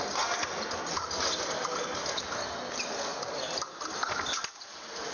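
Fencers' footwork on the piste: a quick series of shoe taps and stamps with sharp clicks, easing briefly near the end.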